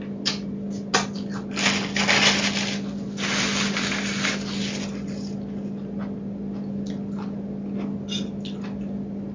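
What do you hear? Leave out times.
Dungeness crab legs being cracked and picked apart by hand, with chewing.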